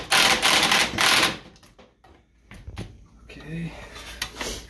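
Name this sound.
cordless drill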